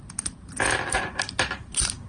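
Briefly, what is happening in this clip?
Small metal clicks, taps and rattles of a brass Lockwood padlock, its shackle and small tools being handled on a desk while the gutted lock is reassembled.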